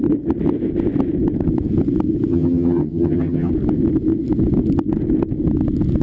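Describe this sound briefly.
Blizzard wind buffeting the camera microphone in a loud, continuous rumble, with storm waves breaking against a concrete breakwall.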